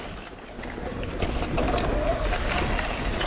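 Electric mountain bike ridden fast down a dirt forest trail: wind rumbling on the camera's microphone, tyres and frame rattling and clicking over roots and rocks, and a faint wavering whine from the assist motor. It gets louder about a second in as the bike picks up speed.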